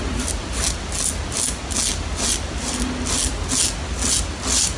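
Parker 69CR safety razor, set up with its closed-comb base plate and a Voskhod blade, cutting neck stubble through lather: faint, short scraping strokes, about two to three a second.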